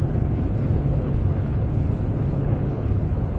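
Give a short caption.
Steady road noise inside a car's cabin at highway speed: an even, constant low rumble of the tyres and engine.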